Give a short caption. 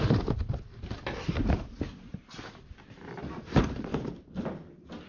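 Stored items being rummaged through and handled.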